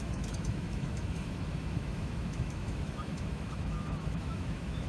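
Steady low rumble of an Airbus A380 heard inside the passenger cabin while the aircraft is on the ground with its engines running, with faint ticks of cabin rattle.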